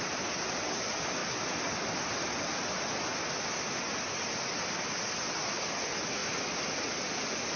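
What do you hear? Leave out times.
Sogi Falls running at heavy flow.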